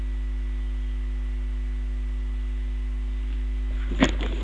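Steady electrical mains hum from the recording chain, with a faint high whine over it. A single sharp click comes near the end, followed by a little rustling.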